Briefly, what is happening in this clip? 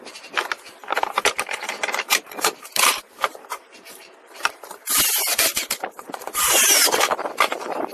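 Pallet-wood boards being handled and scraped on a workbench during assembly.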